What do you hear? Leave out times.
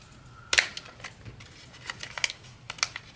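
Clear plastic zip-top bag being handled and pulled open.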